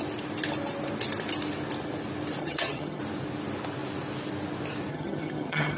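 Soaked red chilli flakes being added to a glass grinder jar: faint wet handling with a few sharp clicks against the glass, the loudest about two and a half seconds in.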